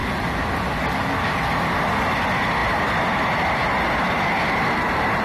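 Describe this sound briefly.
Passenger express train hauled by a WDP-4D diesel locomotive passing at speed, a continuous rush of coach wheels on the rails.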